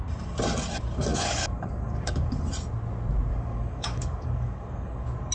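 Liquid going into a frying pan of tteokbokki sauce in two short splashing bursts, then metal tongs stirring the sauce, with sharp clicks and a ringing metallic clink against the non-stick pan. A steady low hum runs underneath.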